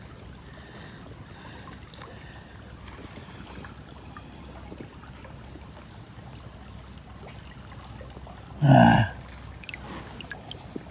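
A hand stirring and digging in a shallow creek bed, with faint water movement, over a steady high-pitched insect drone. About nine seconds in there is a brief vocal sound, the loudest thing here, followed by a few small clicks of stone.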